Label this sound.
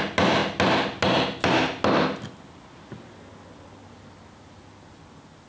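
chisel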